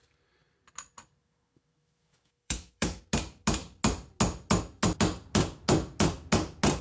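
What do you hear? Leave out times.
Hammer blows on a bearing driver, driving a tapered roller carrier bearing down onto a Toyota 8-inch differential carrier.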